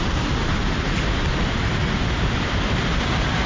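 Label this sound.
creek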